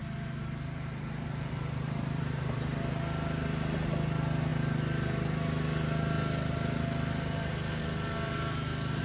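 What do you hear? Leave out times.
Riding lawn tractor engine running steadily at an even speed while towing a dethatcher.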